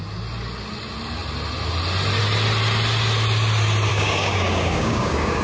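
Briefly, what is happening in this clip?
Heil PowerTrak rear-loader garbage truck on a Freightliner M2: the engine revs up and holds high several times to drive the packer hydraulics.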